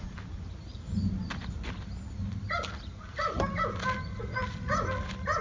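Footsteps on dry dirt with a low wind rumble on the microphone. From about two and a half seconds in, a faint high-pitched whine runs alongside them.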